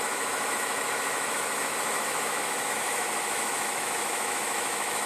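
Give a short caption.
Single-engine light aircraft's engine and propeller running steadily, heard from inside the cockpit, with an even, unchanging drone.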